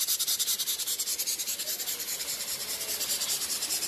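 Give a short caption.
Model steam engines running on live steam: a loud steady hiss of escaping steam with a rapid even beat from the running engines.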